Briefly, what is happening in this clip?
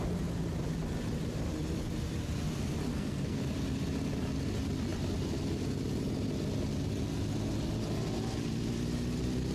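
Yamaha XT1200Z Super Ténéré's parallel-twin engine running under way, its pitch drifting gently, over steady wind and road rumble.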